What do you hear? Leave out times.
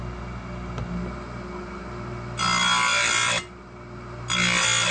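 Oregon 410-120 bench chain grinder running with a steady motor hum while its grinding wheel is brought down onto the cutters of 3/8-pitch chainsaw chain.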